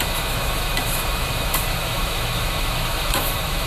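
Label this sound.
fan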